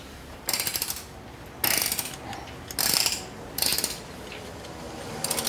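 Hand ratchet wrench clicking in about five short runs of rapid clicks while a car part is worked on; the last run, near the end, is a little longer.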